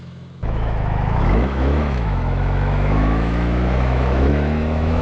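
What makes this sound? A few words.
motorcycle engine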